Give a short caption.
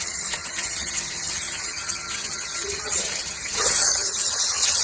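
Yakisoba noodles, cabbage and pork sizzling steadily on a flat steel teppan griddle.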